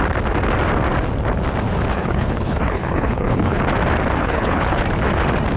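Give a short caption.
Wind rushing over the camera microphone of a hang glider in flight: loud, steady buffeting with a heavy low rumble.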